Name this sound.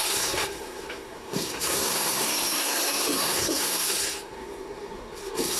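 cordless drill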